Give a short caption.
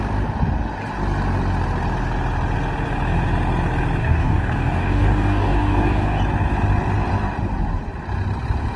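Massey Ferguson 241 DI tractor's three-cylinder diesel engine running hard under load as the tractor, hitched to a soil-laden trolley, struggles in soft sand.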